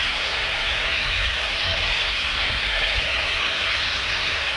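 Embraer E170 jet airliner's twin GE CF34-8E turbofan engines running at taxi power as the aircraft taxis: a steady hissing engine noise with a faint hum that comes and goes.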